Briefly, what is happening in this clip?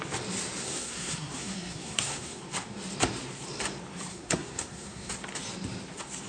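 Hands kneading soft dough in a large metal pan: quiet, irregular pats and handling noises, with scattered light clicks and taps.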